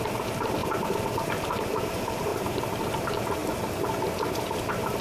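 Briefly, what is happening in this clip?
Stockpot of pho broth bubbling at a steady boil, with many small bubble pops.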